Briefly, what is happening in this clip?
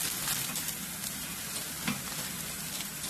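CB-300S wire ball packing machine running.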